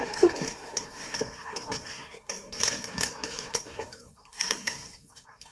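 Skewered squid frying in oil on a hot metal tray: oil crackling and spitting in irregular sharp pops, sparser in the second half.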